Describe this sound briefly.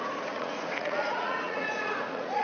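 Tennis spectators shouting and cheering, many voices overlapping.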